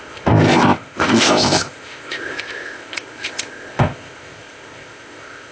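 Steel parts of a small 3-jaw lathe chuck scraping against each other in two half-second bursts as the scroll is turned with the chuck key while a jaw is fitted, then a few light clicks and one sharp metal knock about three and a half seconds in.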